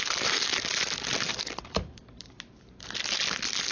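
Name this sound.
foil wrapper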